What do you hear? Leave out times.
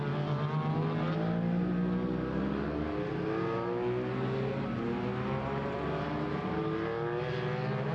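Racing motorcycles at race pace, several engines overlapping, their pitch climbing through the gears and dropping off under braking again and again.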